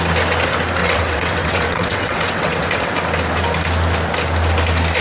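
Frozen blueberries being poured from a plastic packet into a blender jug, a light scattered patter of small clicks with a sharper click near the end, over a steady low hum.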